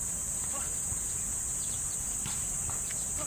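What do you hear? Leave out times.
Outdoor ambience.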